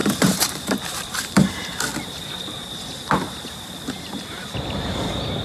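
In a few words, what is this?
seasoning bottle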